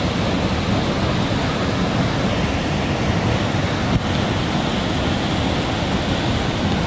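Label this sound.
waterfall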